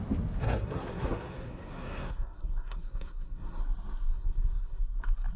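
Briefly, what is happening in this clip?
Wind buffeting the microphone aboard a powerboat under way, with a rushing, rumbling noise.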